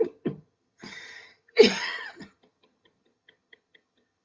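A man laughing: a few short, falling laughs at the start, a breathy exhale, then one louder, high-pitched laugh about two seconds in, followed by a few faint ticks.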